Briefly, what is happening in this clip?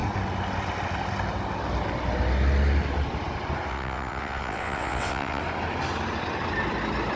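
Diesel tractor-trailer driving past close by.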